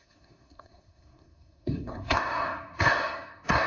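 Hammer blows on a wooden block held over a transmission output shaft, driving the bevel gear down onto the splined shaft. After about two seconds of quiet come four sharp knocks, the first lighter, then three roughly 0.7 s apart, each with a short ringing tail.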